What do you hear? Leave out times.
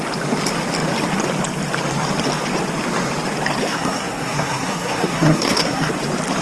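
Steady wash of wind and water lapping around a bass boat.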